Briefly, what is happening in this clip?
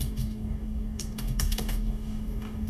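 Typing on a computer keyboard.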